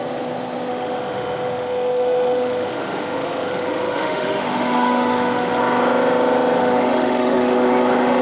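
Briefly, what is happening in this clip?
Deck-surfacing machine cutting the deck face of an LS2 V8 cylinder block.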